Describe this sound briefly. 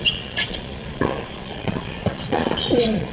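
Tennis rally on a hard court: a ball is struck back and forth with rackets and bounces on the court, with a player's short grunt on several shots.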